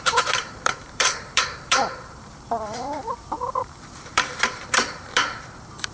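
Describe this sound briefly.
Hens right at the camera: a string of sharp taps and scratchy rustles close to the microphone as they peck and brush against it.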